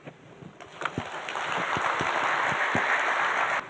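A small audience applauding. It starts about a second in with a few separate claps, fills out into steady clapping, and stops abruptly near the end.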